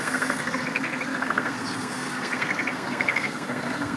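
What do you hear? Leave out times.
Frogs calling from flooded rice paddies: a faint chorus of short, rapidly pulsed croaks that repeat and overlap, with a few thin high chirps and a steady low hum underneath for most of it.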